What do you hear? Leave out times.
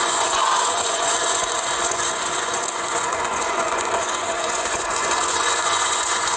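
Stick-welding arc crackling and sizzling steadily as the electrode burns, with a faint steady hum underneath.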